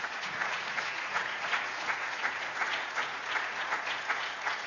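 Congregation applauding, a dense steady patter of many hands clapping that eases slightly near the end.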